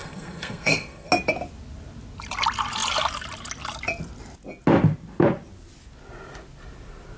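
Glass clinks as a glass carafe touches a glass tumbler, then water pours into the tumbler for about a second. Then come two loud knocks of glass set down on a wooden table.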